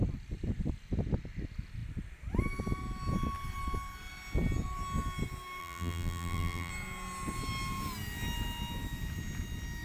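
A radio-controlled P-38 model plane flying past, its motors giving a steady whine that comes in about two and a half seconds in and drops slightly in pitch as the plane passes, about eight seconds in. Gusty wind buffets the microphone throughout.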